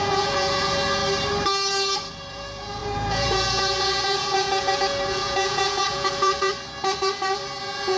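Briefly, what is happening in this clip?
Several truck air horns sounding at once in long, overlapping chords.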